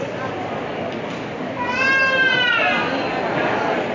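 A single high-pitched cry about two seconds in, rising then falling in pitch over about a second, over a low murmur of voices.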